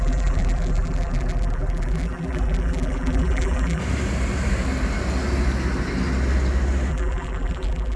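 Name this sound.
truck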